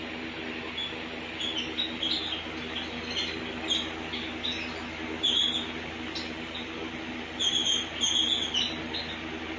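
Lovebirds giving short, high chirps, scattered and irregular with a busier run near the end, over a steady low hum.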